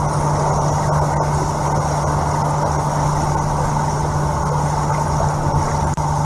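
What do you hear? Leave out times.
Steady mechanical hum heard underwater in a swimming pool, with a low tone and a fainter higher tone, most likely the pool's circulation pump carried through the water.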